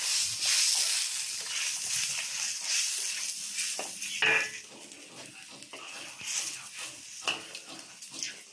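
Liquid hissing and sizzling as it hits a hot iron wok over a wood fire, dying down after a couple of seconds. Then a metal ladle stirs and scrapes in the wok with scattered knocks, and one louder, sharper sound comes about halfway through.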